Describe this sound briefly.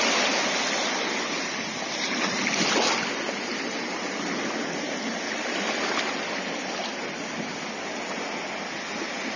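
Small waves lapping and washing in shallow water, coming and going in swells.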